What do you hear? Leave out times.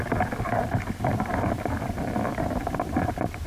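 Muffled underwater ambience picked up by a submerged camera.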